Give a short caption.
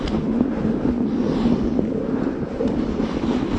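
Wind buffeting the microphone: a steady, uneven low rumbling noise.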